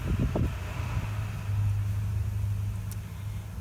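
A low, steady motor hum, like a vehicle engine, swelling about halfway through and easing off toward the end.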